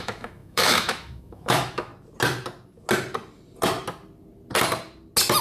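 Plastic pop-up doors of a Fisher-Price Monster pop-up baby toy being pushed shut by hand and latching. They make about eight sharp plastic clacks, one every second or less.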